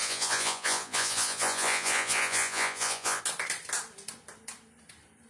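A small group of people clapping their hands together, a dense patter of many claps that thins to a few last claps and stops about four and a half seconds in.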